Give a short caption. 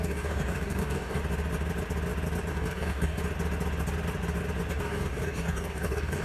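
Yamaha VMAX SX 700's three-cylinder two-stroke engine idling steadily on the stand.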